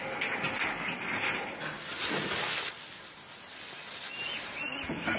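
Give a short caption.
Peregrine falcons calling.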